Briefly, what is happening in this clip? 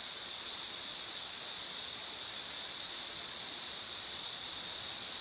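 Steady high-pitched chorus of insects, unbroken throughout.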